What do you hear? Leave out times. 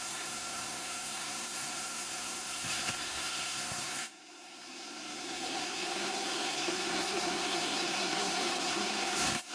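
Hercus PC200 small CNC lathe running as it turns an acetal roller: a steady whine of the drive with several pitches, broken by a few sharp clicks.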